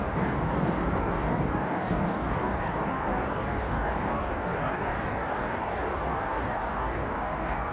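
Steady city traffic noise: a constant wash of cars and tyres on a busy multi-lane road, with no single vehicle standing out. A low hum fades away in the first few seconds.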